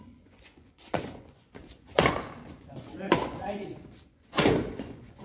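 Badminton rally: five sharp racket strikes on the shuttlecock, about a second apart, the last one the loudest of the run.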